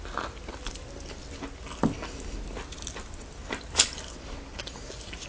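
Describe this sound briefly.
Close-miked chewing and biting of mutton biryani and chicken curry eaten by hand.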